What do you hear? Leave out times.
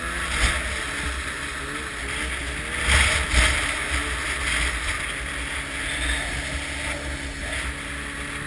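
Snowmobile engine running under way, its pitch rising and falling as the throttle changes.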